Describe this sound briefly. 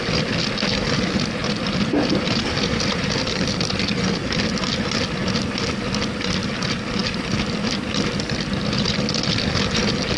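Motorised LEGO train running on plastic track: a fast, steady rattle of wheels and couplings clicking over the rails, over a steady electric motor hum.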